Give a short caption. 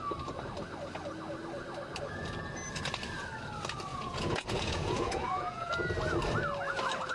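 Police sirens during a pursuit.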